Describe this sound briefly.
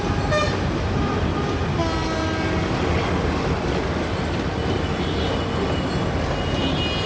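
Busy road traffic over a steady low rumble.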